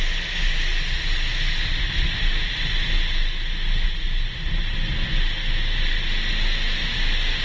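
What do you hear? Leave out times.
Car driving at speed, heard from a camera mounted outside on the bonnet: steady wind and road noise over a low engine rumble.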